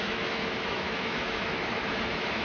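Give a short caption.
Airbus A321neo turbofan engines running at idle, a steady rumble with a faint whine.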